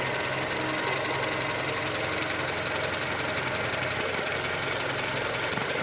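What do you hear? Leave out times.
JDM Honda R18A 1.8-litre inline-four idling steadily, warmed up to operating temperature and running smoothly.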